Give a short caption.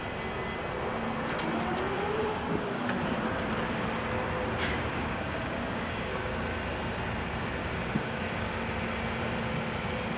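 Heavy diesel machinery, the Volvo EC300 excavator, running steadily with a constant hum.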